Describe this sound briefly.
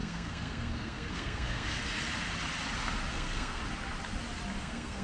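Car driving past on a wet street, its tyres hissing on the wet road.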